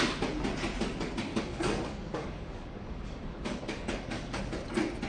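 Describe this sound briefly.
Mono cake depositor running as it pipes macaron batter onto a tray.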